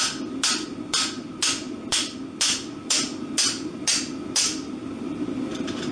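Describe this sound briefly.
Hand hammer striking red-hot steel on an anvil.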